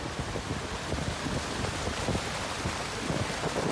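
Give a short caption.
Wind buffeting the microphone on a moving motor launch, a dense rumble mixed with the rush of water past the hull.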